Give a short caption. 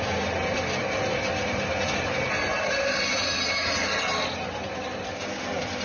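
Electric meat and bone bandsaw running steadily.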